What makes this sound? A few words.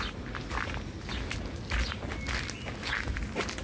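footsteps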